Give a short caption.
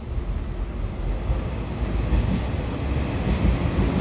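A train passing on nearby track.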